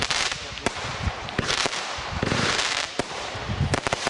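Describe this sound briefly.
Panda 'Rauchende Colts' fireworks battery firing: a rapid, irregular run of sharp launch bangs and cracks, with short hissing bursts of stars between them.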